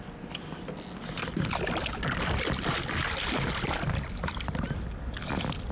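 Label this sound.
fish splashing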